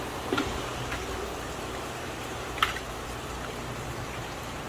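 Steady bubbling and trickling of aerated, circulating fish-tank water over a low hum, with two short clicks, the louder one a little past halfway.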